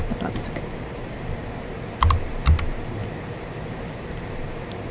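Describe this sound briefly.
Computer keyboard keys and mouse buttons clicking now and then, about ten short clicks, a few in quick pairs, with quiet room tone between them.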